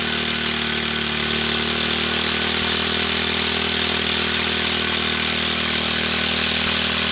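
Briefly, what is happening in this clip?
Lawn mower engine running steadily while its drive wheel spins in place, its pitch dipping slightly a couple of times.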